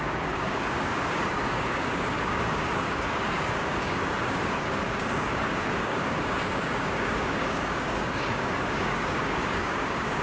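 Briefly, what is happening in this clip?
Steady, loud rushing cabin noise inside an Airbus A320-232 in flight: airflow and engine noise heard from a passenger seat.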